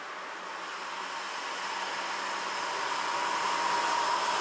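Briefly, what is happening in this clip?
Road traffic passing by, with the engine and tyre noise of each vehicle swelling and fading in turn.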